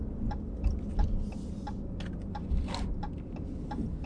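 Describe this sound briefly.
Inside the cab of a 2020 Ram 2500 on the move.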